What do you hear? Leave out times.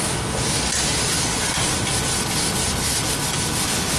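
Whiteboard eraser rubbing across a whiteboard, wiping off marker writing.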